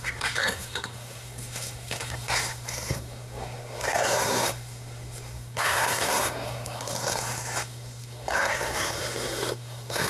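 Notched trowel dragged in long strokes through freshly poured self-leveling epoxy on a board, a wet scrape about every two seconds. A couple of sharp knocks near the start as the bucket is set down.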